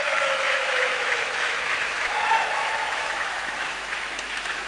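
Spectators in a sports hall applauding and cheering after a point in a badminton doubles match. A long shout slides down in pitch in the first second or so.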